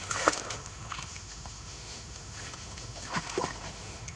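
Water splashing and lapping as young macaques swim through a pool, with a cluster of splashes near the start and another about three and a half seconds in.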